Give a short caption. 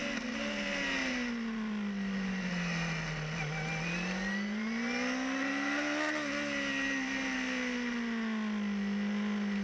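Yamaha R6 600 cc inline-four racing engine heard from onboard.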